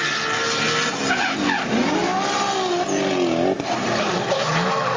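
Two drift cars, one of them a BMW, sliding in tandem: engines revving up and down over the screech of spinning, sliding tyres.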